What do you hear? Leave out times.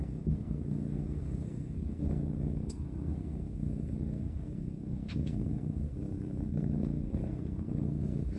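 A kitten purring steadily, a low pulsing rumble, with a few faint sharp clicks scattered through it.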